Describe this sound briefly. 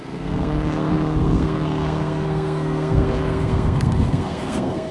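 Moki S215 five-cylinder radial engine of a large-scale RC Bücker Bü 133 Jungmeister biplane running in flight.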